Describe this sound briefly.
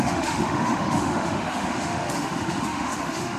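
Steady rush of ocean surf breaking, mixed with wind on the microphone.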